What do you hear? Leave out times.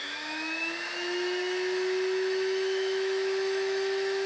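Katsu trim router's electric motor running without cutting, stepped up through its speed settings: its whine jumps higher in pitch several times with little change in loudness.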